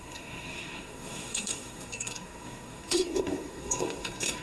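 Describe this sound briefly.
Small metallic clicks and scrapes of a CZ-52 pistol's slide and roller-locking parts being handled during reassembly.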